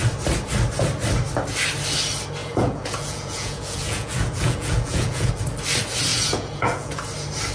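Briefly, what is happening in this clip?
Long, thin wooden rolling pin (oklava) rolling back and forth over a thin sheet of yufka dough on a floured pastry mat: a rubbing, rumbling sound in uneven repeated strokes, with a few sharp clicks.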